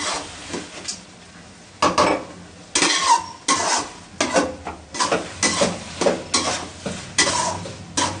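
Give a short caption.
Chopped onions frying and sizzling in oil in an aluminium kadai while a ladle stirs and scrapes them, with clicks of the ladle against the pan.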